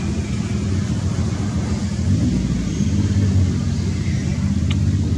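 A steady low engine rumble, a motor running.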